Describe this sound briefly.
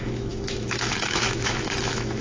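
Blocks of gym chalk crushed and crumbled by hand into loose powder: a run of irregular crunches and crackles.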